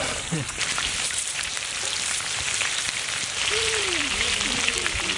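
Chicken drumsticks shallow-frying in hot oil in an open pan, a steady crackling sizzle.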